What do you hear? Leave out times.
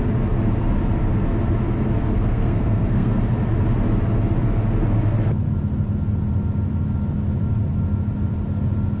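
John Deere combine running while harvesting corn, heard from inside the cab: a steady engine and machinery drone.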